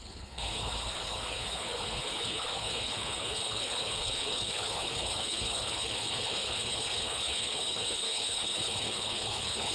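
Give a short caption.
Parrot AR.Drone 2.0 quadcopter's four electric rotors running steadily as it hovers and flies low: a high whine that wavers a little in pitch over a rushing hiss.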